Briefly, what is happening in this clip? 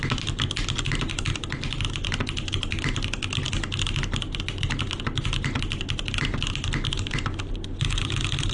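Fast, continuous typing on an Omnitype Bauer Lite custom mechanical keyboard with stock Cherry MX2A Black linear switches, a polycarbonate plate in an isolation mount, and GMK keycaps: a dense run of keystroke clacks. It breaks off in brief pauses a few times.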